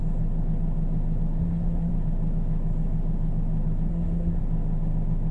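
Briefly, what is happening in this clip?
Mercedes CDI common-rail diesel engine idling steadily, heard from inside the car's cabin as a low, even hum.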